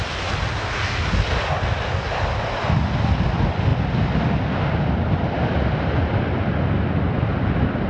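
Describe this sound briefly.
Antonov An-12's four turboprop engines and propellers running loud and low on landing.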